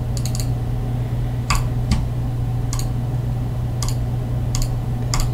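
A computer mouse clicking about seven times at irregular intervals, faint and sharp, as camera settings are adjusted. A steady low hum runs under the clicks.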